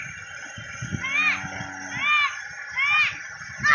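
A child's high-pitched voice calling four times in short rising-and-falling cries, about a second apart.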